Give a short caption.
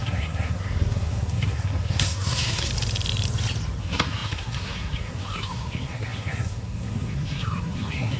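Birds chirping outdoors, short calls scattered throughout over a steady low rumble.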